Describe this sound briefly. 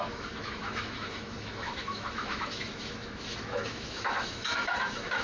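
Dishes and utensils clinking and knocking at a kitchen sink.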